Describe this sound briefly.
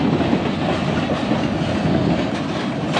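Freight train of covered hopper cars rolling past, its steel wheels clattering on the rails with sharp clicks now and then.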